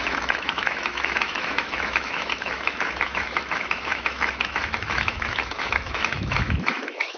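Audience applauding: many hands clapping steadily, then dying away about a second before the end.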